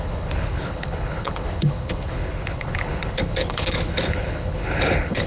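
Scattered light clicks and taps of an angler handling a freshly landed largemouth bass and his gear on a bass boat, over a low steady rumble.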